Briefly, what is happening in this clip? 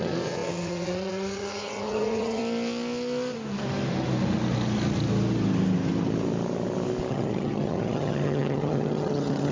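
Vintage racing motorcycles ridden one after another through mountain road bends, their engines running hard with pitch rising and falling as they pass.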